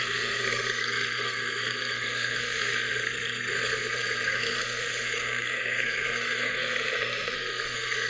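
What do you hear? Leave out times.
High-speed blender running steadily, churning soaked macadamia nuts and water into a thick paste that keeps clinging to the jar walls.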